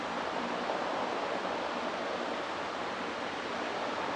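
Steady rush of a large volume of water pouring down a dam spillway, sending up clouds of spray.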